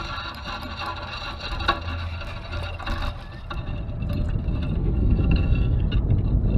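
Spinning reel being cranked, its gears giving a steady whir. From about halfway through, a low rumble of wind buffeting the microphone takes over.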